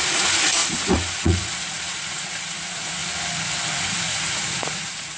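Capsicum and tomato curry sizzling in oil in a kadai, a steady hiss, with a few sharp clicks and knocks between about a half and one and a half seconds in. The sound fades out near the end.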